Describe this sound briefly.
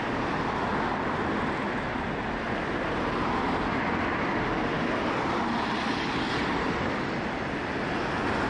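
Road traffic passing, with the diesel engine of a Scania P340 aerial ladder fire engine running as it rolls out of its station bay.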